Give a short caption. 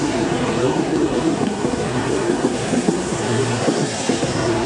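JR East E233-2000 series electric commuter train pulling out and accelerating along the platform. The rising whine of its traction motors is heard over the running noise of wheels on rail.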